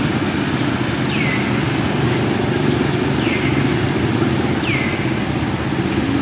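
Three short whistled calls, each falling in pitch, about two seconds apart, over a steady low rumble of background noise.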